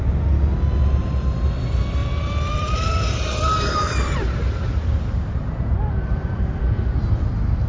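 RC speedboat's RocketRC 4092 1520kV brushless motor and propeller whining at speed on 8S. The whine rises in pitch and loudness to a peak about three to four seconds in, then drops off sharply and fades. Wind rumbles on the microphone throughout.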